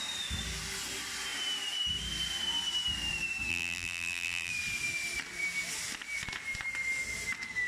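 Castillo fireworks tower burning: a steady loud hiss of fireworks, over which one long whistle falls slowly in pitch, with a few sharp cracks in the second half.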